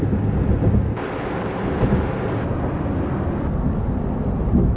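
A car driving on a highway, heard from inside the cabin: a loud, steady low rumble of road and wind noise.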